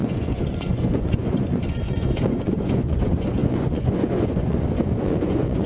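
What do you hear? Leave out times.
Hoofbeats of a harness horse on a dirt track, heard from a sulky-mounted camera, under a steady low rumble of wind and movement on the microphone.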